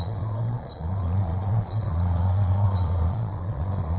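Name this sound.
bird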